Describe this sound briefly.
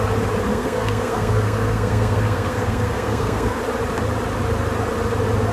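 Honeybees of an opened nucleus colony buzzing in a steady hum.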